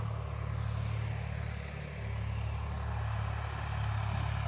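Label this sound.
engine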